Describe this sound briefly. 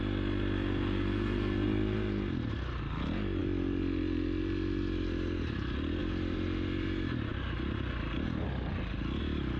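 KTM 350 SXF dirt bike's four-stroke single-cylinder engine running continuously under the rider, its pitch rising and falling again and again as the throttle is opened and rolled off.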